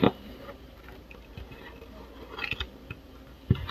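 A few faint, scattered clicks and light knocks, with one just after the start, a small group past the middle and a duller knock near the end.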